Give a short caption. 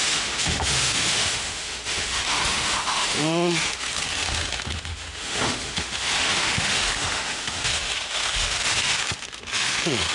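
Plastic bags and bubble wrap crinkling and rustling in bursts as gloved hands dig through a dumpster's trash, with a person's voice now and then.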